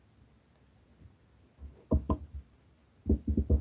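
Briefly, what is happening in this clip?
Dull knocking in three quick runs of several taps each.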